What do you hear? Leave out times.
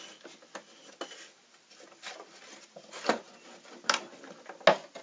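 Small toy figures and wooden dollhouse furniture being moved about on wooden shelves: scattered light knocks, taps and rubs.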